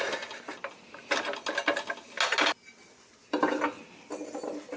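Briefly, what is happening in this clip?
Pressed-steel parts of a 1950s Nylint toy dozer (track frame, wheels and steel axle rods) clinking and clattering as they are handled and fitted together by hand. Irregular light metal clicks and knocks, with a few short pauses.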